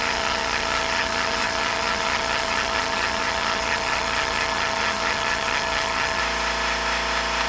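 Air compressor running steadily, an even, unchanging machine hum.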